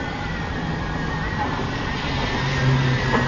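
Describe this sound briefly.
Outdoor vehicle noise: a steady motor hum with several engine tones that shift in pitch.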